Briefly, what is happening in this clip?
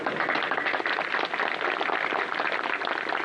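Audience clapping.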